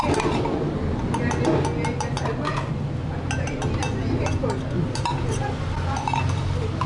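Quick metallic clinks and taps of a utensil against a small aluminium cup, many in a row between about a second and a half and five and a half seconds in, over a steady low hum.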